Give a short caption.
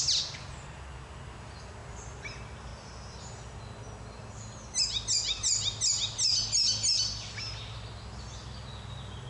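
Icterine warbler singing.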